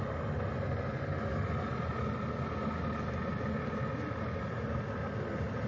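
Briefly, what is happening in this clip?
Remote-control Cat 336D model excavator's electric motors and gearing whirring steadily as it digs soil and swings its boom.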